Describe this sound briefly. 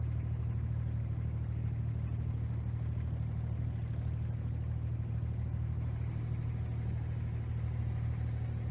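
Boat engine running steadily, heard from aboard as the boat crosses the water.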